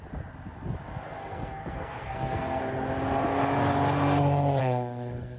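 Ford Fiesta rally car approaching flat out on a gravel stage and passing close by. The engine note grows steadily louder, drops in pitch as the car goes past about five seconds in, then fades away.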